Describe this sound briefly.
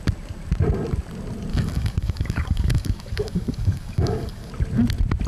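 Water sloshing and gurgling against a camera recording underwater, muffled and low-pitched, with irregular thumps and scattered clicks throughout.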